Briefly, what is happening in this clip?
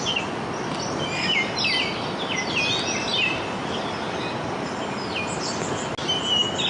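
Birds chirping in several short flurries over a steady rushing background noise.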